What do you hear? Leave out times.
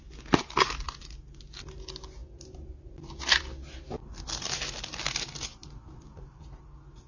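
Clear plastic wrap being peeled and torn off glass food containers, crinkling in several long stretches, with sharp clicks and knocks from the snap-lock plastic lids and the glass between them.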